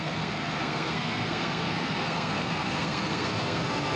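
Large autonomous tractor's engine running steadily as it tows a sprayer through a standing crop toward the listener, a low hum under a broad rushing noise that grows slightly louder as it comes closer.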